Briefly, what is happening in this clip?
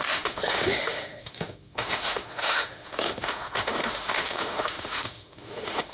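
Paper money and cards being handled.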